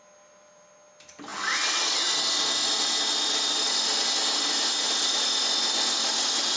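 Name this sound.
milling machine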